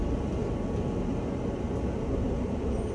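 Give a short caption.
Scania OmniLink city bus heard from the driver's cab while driving.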